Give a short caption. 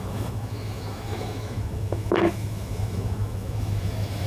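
Handling noises from opening a boxed earbook set.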